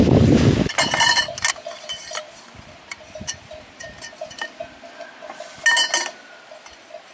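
Plastic tarp rustling for about a second, then metal tent-pole sections clinking and clicking against each other as they are unfolded and slotted together. The loudest, ringing clinks come about five and a half seconds in.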